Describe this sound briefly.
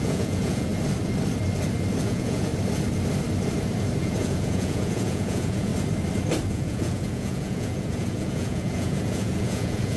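Steel wheels of a pedal rail bike rolling along the rails.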